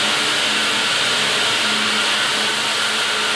Altstadt-Nord, Köln, Deutschland - Cologne, Museum Ludwig, machines by Andreas Fischer
Inside the museum in the basement area - during an exhibition of sound machines by artist Andreas Fischer. Here a room with a big metal shelf in the center. On the shelf are placed a bigger number of small motors that start to move and rattle triggered by the visitors motion. In the backgound the sound of other machines and visitors.
soundmap nrw - social ambiences, topographic field recordings and art places